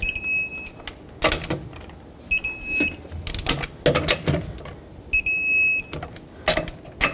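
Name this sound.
torque wrench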